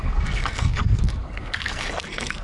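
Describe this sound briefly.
Canoe paddle strokes in the water, with irregular splashing and dripping from the blade.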